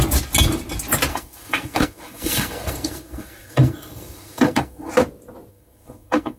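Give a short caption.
Philips GR1AX television's plastic cabinet being handled on a wooden workbench.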